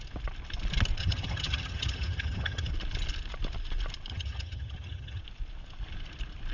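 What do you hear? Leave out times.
Mountain bike riding fast down a dirt forest trail, heard through a bike-mounted GoPro: wind rumbling on the microphone, with continual knocks and rattles from the bike as it runs over bumps.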